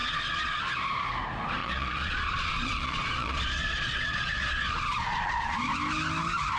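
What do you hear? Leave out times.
Infiniti sedan doing donuts: its tires screech almost without a break while the engine revs up again and again underneath.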